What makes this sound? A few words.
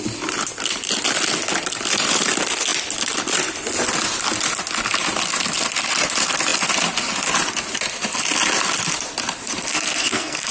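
plastic wrapper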